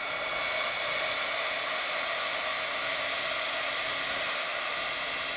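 Craft heat gun running steadily, a loud rush of blown air with a constant high-pitched whine from its fan motor, as it warms the wax on a waxed canvas.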